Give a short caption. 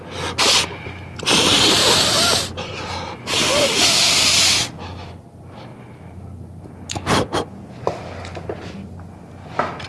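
Kitchen work noises.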